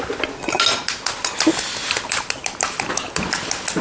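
Close-miked eating and handling sounds: a quick run of sharp little clicks and crackles from chewing and from fingers working a century egg in its shell.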